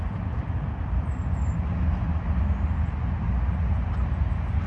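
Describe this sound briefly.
Birds calling over a steady low rumble.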